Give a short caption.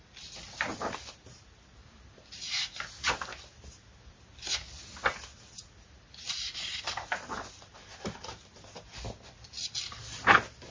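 Pages of a paperback colouring book being turned by hand one after another.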